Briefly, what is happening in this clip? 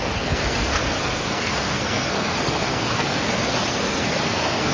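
Shallow river running over flat rock slabs, a steady even rush of water.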